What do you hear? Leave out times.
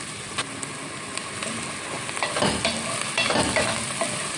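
Chopped onions and garlic frying in a pan with a steady sizzle, while a wooden spoon stirs them, scraping and knocking against the pan many times.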